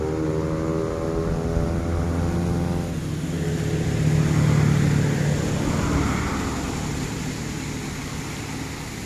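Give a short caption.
Motorcycle ride: engine running under wind and road noise.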